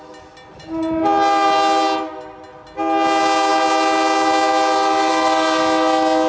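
Diesel locomotive's air horn sounding a chord of several notes in the grade-crossing pattern: a long blast ending just after the start, a short blast about a second in, then a long blast from about three seconds in that holds to the end.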